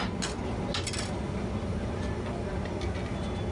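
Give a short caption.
Metal spatula clanking and scraping on a large flat iron griddle, over a steady background noise. A few sharp clanks come early.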